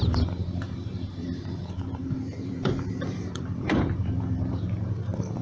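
Two sharp clicks about a second apart, the second louder, over a faint steady hum.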